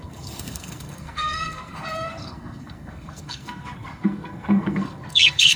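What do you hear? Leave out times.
Caged budgerigars chirping in short scattered calls.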